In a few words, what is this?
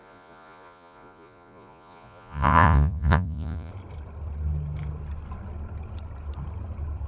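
underwater water noise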